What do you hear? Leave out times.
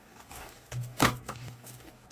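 Trading cards being handled and flipped on a tabletop: soft rustling broken by several sharp clicks and snaps of card stock.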